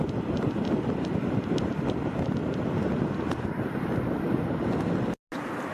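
Wind buffeting the camera's microphone: a loud, gusty low rumble with a few faint ticks. A little over five seconds in the sound cuts out for a moment and comes back as a quieter, steadier outdoor hiss.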